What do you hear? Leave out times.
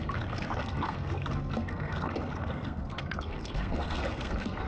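Water lapping and splashing against a kayak's hull as it moves across choppy lake water, in many small irregular splashes. Wind rumbles steadily on the microphone underneath.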